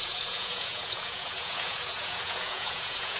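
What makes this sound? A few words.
deep frying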